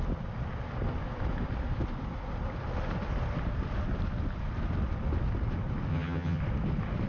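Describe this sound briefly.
Steady wind rushing on the microphone, mixed with the rumble of a mountain bike's tyres rolling over rough, cracked asphalt.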